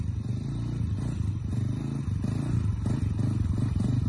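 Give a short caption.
Honda TRX400EX sport quad's single-cylinder four-stroke engine revving and running as it is ridden hard.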